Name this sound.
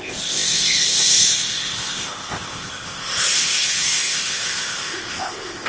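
steam locomotive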